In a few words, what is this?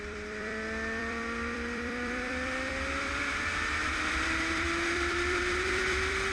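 motorcycle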